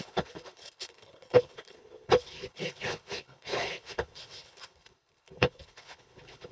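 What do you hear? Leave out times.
Wooden blocks being set down, knocked together and lifted off the steel bars of a homemade bar clamp: sharp wooden clacks and knocks in clusters, with quieter stretches of scraping and rubbing in between.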